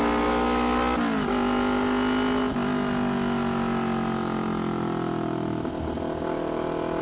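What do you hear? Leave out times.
2019 Kawasaki Ninja 250's parallel-twin engine through a loud, tinny-sounding custom exhaust, pulling through the gears: the pitch climbs with the revs and drops at each upshift.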